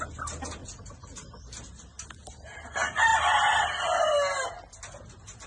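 A rooster crows once, starting about two and a half seconds in and lasting nearly two seconds, its pitch dropping at the end; quieter chicken clucks come before it.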